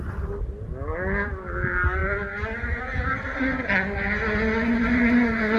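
Peugeot 208 R2 rally car's naturally aspirated four-cylinder engine revving high under hard acceleration, its pitch sweeping up about half a second in and then holding near the top. The engine grows louder as the car approaches.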